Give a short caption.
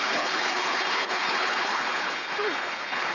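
Steady rushing of freeway traffic passing below an overpass, cars and trucks blending into one continuous roar of tyres and engines.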